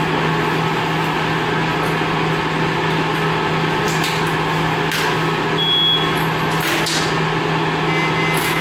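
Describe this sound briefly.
A steady machine hum runs throughout.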